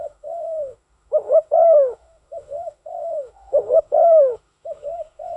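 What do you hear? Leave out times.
Spotted dove cooing: a near-continuous run of short, pitch-dipping coos in repeated phrases.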